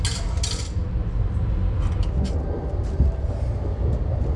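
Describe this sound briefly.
Steady low rumble of the sleeper train running, heard from inside the carriage.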